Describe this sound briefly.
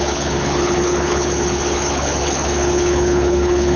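Belt conveyor running.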